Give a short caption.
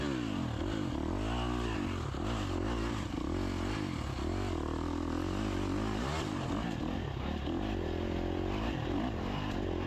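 Off-road dirt bike engine revving up and down continuously, heard from an onboard camera while racing, with frequent short knocks and rattles from the rough ground.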